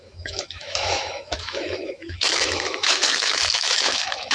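Footsteps crunching and rustling through dry grass and dead plant litter on a dirt path, with irregular crackles; much louder from about two and a half seconds in.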